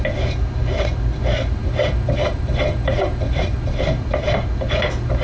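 Hands twisting and working the plastic housing of an Obel Junior coffee grinder to take it apart: a quick series of short rasping scrapes, plastic rubbing on plastic, about two or three a second.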